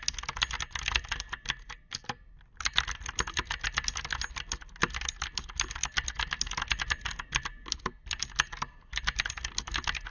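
Fast typing on a mechanical keyboard with clicky blue switches: a rapid run of sharp key clicks, broken by a short pause a little after one and a half seconds in and by brief gaps near the end.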